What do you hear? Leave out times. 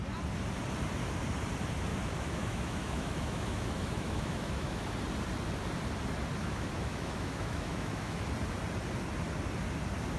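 Rapids of the Niagara River rushing over low rock ledges.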